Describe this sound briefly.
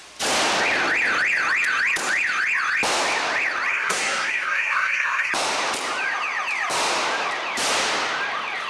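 Firecrackers going off in a long barrage of loud bangs, with car alarms wailing and warbling underneath.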